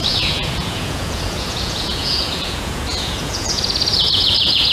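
Small songbirds chirping in quick, falling trills over a steady background noise, growing louder near the end.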